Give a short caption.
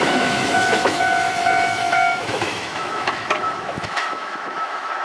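Kintetsu 30000 series Vista Car limited express trains passing close by at a level crossing, their wheels clacking rhythmically over the rail joints.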